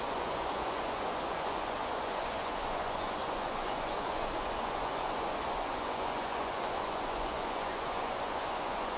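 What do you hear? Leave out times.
Steady outdoor rushing noise with a few faint bird chirps.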